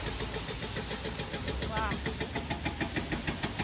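Diesel engine of heavy demolition-site machinery running: a steady low drone with a fast, even clatter.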